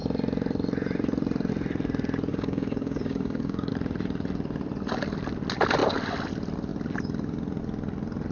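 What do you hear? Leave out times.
A motor runs with a steady, even drone throughout.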